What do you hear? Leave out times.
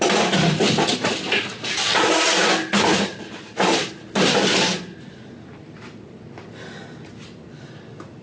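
A man exercising on a metal power tower (dip and pull-up station), giving a series of loud, noisy bursts.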